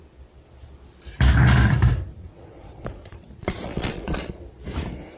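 A heavy thump about a second in, followed by several lighter knocks and clicks.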